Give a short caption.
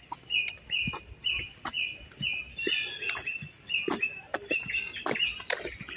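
Birds chirping.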